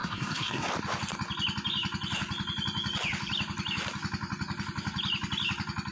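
A small engine running steadily with a fast, even low putter, while birds give short chirps now and then. A sharp knock sounds about half a second in.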